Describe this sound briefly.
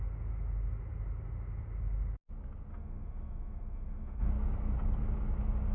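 Semi-truck diesel engine running steadily, a low rumble heard from inside the cab.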